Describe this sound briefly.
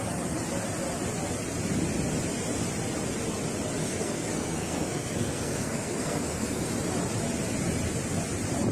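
Steady rushing noise of typhoon wind and rain over a flood of fast-running water, with the wind buffeting the microphone.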